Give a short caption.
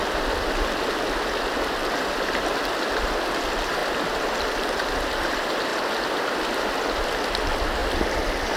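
Creek water rushing steadily through corrugated metal culverts and over a shallow gravel riffle.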